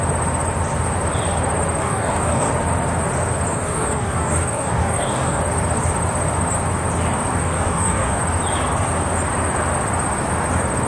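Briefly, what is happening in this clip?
Outdoor ambience: a low steady rumble under a continuous high-pitched insect buzz.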